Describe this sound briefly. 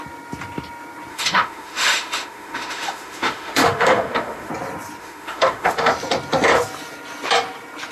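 Scattered metallic clunks and knocks of a steel four-jaw lathe chuck being handled and offered up to the lathe's threaded spindle, among other workshop handling knocks.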